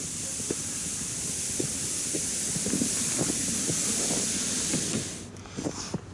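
A sled dragged over snow hisses steadily and grows louder as it comes closer, with boots crunching in the snow. The sliding stops suddenly about five seconds in, followed by a few light knocks.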